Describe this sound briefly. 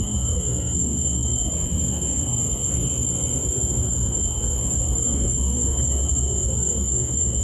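Night chorus of crickets and other insects, a steady high trill at two pitches over a low rumble.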